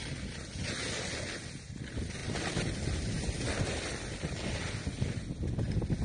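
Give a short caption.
Wind buffeting the microphone of a skier going downhill, mixed with the scraping hiss of skis on packed snow.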